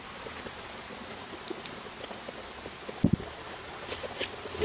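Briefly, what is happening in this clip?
Potting soil being scooped with a metal trowel and pressed around a succulent by gloved hands.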